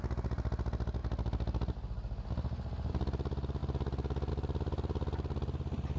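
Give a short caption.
Ursus C-330 tractor's two-cylinder diesel engine running steadily as it pulls a subsoiler through the ground.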